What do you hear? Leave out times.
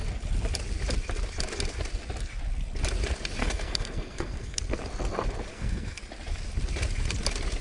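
Mountain bike descending a dirt trail at speed: steady wind rumble on the bike-mounted microphone, tyres running over dirt, and frequent clacks and rattles from the bike as it goes over bumps.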